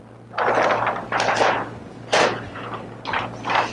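Large paper plan sheets on an easel rustling and crackling as they are lifted and flipped over, in a series of irregular bursts.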